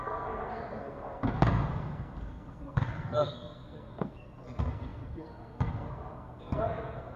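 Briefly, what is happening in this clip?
Indoor volleyball rally: repeated sharp smacks of hands on the ball and the ball hitting the wooden floor, with players shouting to each other, echoing in a large gymnasium.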